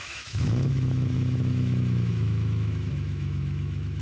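A car engine starts about half a second in and then runs steadily, its revs rising a little about three seconds in.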